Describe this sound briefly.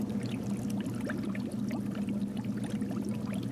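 Water in a lobster tank bubbling and trickling steadily, with many small crackling pops.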